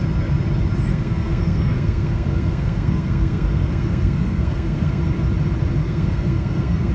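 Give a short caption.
Cabin noise of a Boeing 777-300ER on approach, heard from a window seat beside its GE90 engine: a steady, deep rumble of engine and airflow through the fuselage, with faint steady high tones over it.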